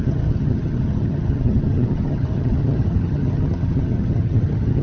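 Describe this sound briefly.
Engine and propeller of a high-wing light aircraft in flight, a loud, steady drone heard from inside the cabin.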